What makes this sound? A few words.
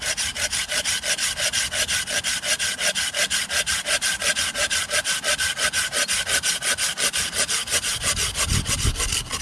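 hand saw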